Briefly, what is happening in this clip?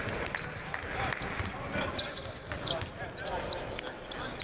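Several basketballs bouncing on a hardwood court at once, a steady irregular run of overlapping thuds, with people talking in the background.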